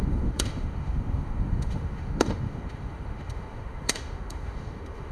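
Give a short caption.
Pickleball paddle striking the plastic ball in a rally.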